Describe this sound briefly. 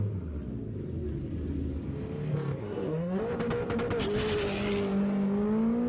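Honda CRX with an H22 2.2-litre VTEC four-cylinder, naturally aspirated, accelerating flat out down a drag strip. Its engine note climbs and falls back at each upshift.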